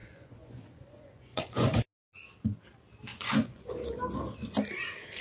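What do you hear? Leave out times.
Small kitchen knife peeling the dry skin off an onion: a run of light scrapes, clicks and crackles of papery skin.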